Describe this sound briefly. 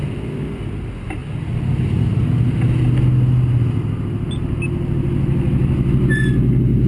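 Road traffic running past a moving bicycle.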